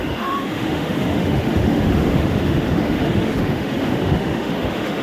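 Sea surf washing onto the beach, with wind rumbling on the microphone; the wash swells about two seconds in.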